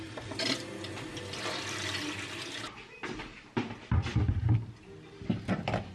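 Kitchen tap running into a steel sink for about three seconds. Then the clicks and knocks of plastic and glass bottles being handled and set down on a wooden chopping board, and the pump top of a glass soap dispenser being worked loose.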